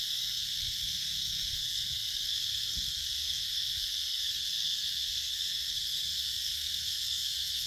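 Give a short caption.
Steady, high-pitched chorus of insects, an unbroken drone that holds an even level throughout.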